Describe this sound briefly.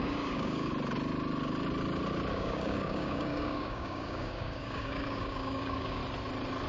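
Motorcycle engine running under way on a dirt road.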